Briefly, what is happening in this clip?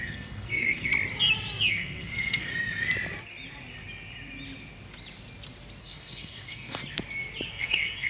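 Small birds chirping and calling in short repeated phrases, again and again, over a steady low background hum.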